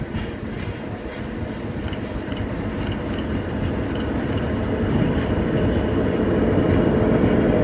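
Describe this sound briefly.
SM42 diesel-electric shunting locomotive approaching at low speed, its diesel engine running with a low rumble that grows steadily louder as it draws close.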